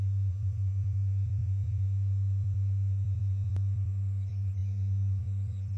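Small brushed DC motor humming steadily at its PWM frequency while it stalls: the duty cycle is still too low to turn it, and it only gets going at around 70%. There is one faint click about three and a half seconds in.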